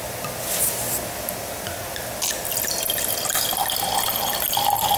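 White wine poured from the bottle into a wine glass, after a few light clicks and taps of glass.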